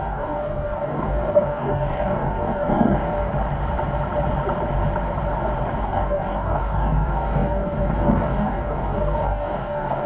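Wind buffeting and water rushing past the hulls of a Corsair F-24 MKII trimaran sailing fast in a strong breeze, with a deep rumble and a steady hum.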